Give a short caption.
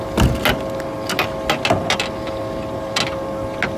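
Scattered clicks and knocks as a crappie is handled and unhooked on a boat.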